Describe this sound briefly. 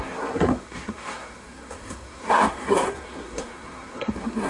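A metal screwdriver levering and scraping at the joint between a rusty knife blade and its handle, prying the old handle off. Irregular sharp clicks and knocks.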